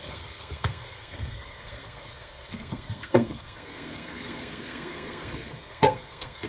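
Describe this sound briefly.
Tomato sauce sizzling in a frying pan while it is stirred with a spatula.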